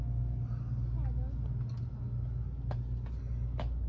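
Steady low hum of a shop's background noise, with a faint voice about a second in and two sharp clicks late on, the second louder.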